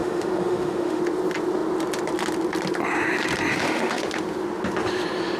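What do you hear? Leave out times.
Honeybees buzzing steadily in an opened hive.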